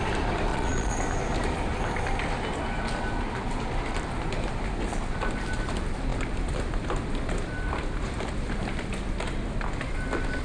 Zhongxiao Xinsheng Station, Taipei City - in the MRT station